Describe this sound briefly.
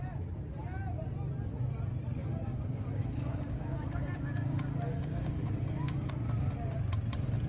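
Busy street-food stall ambience: overlapping crowd chatter over a steady low hum.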